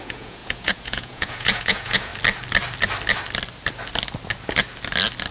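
Trigger spray bottle misting water, squeezed over and over in short squirts, roughly two a second.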